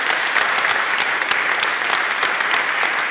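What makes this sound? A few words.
applause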